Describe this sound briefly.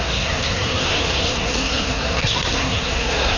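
A few brief splashes and sloshes in shallow water as hands grab a large longnose gar, over a faint steady outdoor hiss.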